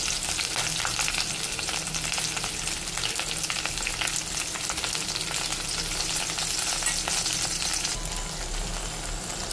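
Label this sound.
frying food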